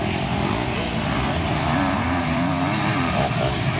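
Motocross dirt bikes racing, their engines revving up and down in pitch.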